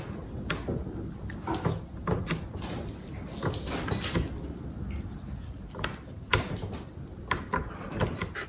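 Plastic lip balm tubes being handled on a pouring tray: scattered small clicks and knocks, a few sharper ones about half a second in and around six and a half seconds in.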